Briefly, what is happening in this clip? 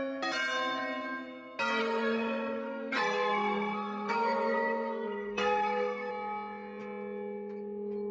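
A ring of five bronze church bells in A-flat (Giorgio Pruneri, 1907) heard at close range from inside the bell chamber, struck one at a time.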